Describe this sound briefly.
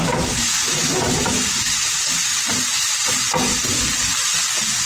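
Sliced red onions frying in hot oil in a nonstick frying pan with a steady hiss, while a wooden spatula scrapes and stirs them through the pan at intervals.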